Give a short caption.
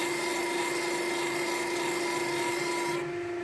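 Drill press running a multi-step spring seat cutter into a cast iron cylinder head.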